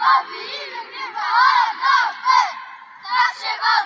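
A group of children shouting and cheering together in high-pitched, repeated shouts, celebrating a goal.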